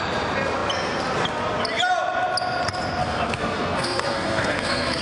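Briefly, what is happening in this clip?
Basketball game in a gym: the ball bouncing on the hardwood floor and many short, high sneaker squeaks as players run and stop, with indistinct voices of players and onlookers echoing in the large hall.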